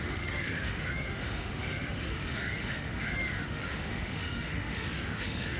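A flock of gulls calling over one another, many short rising-and-falling cries overlapping without pause, over a steady rushing noise.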